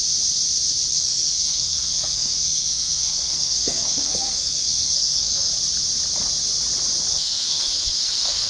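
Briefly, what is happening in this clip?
A few short sharp taps in a quiet room.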